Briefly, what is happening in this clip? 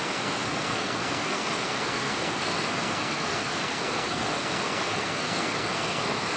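Swift mountain river running over rapids: a steady, unbroken rush of white water.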